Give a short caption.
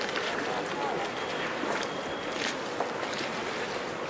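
Canal water lapping and slapping against gondola hulls and mooring posts.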